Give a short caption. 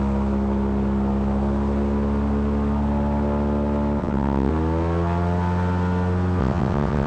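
Airboat's engine and propeller running continuously.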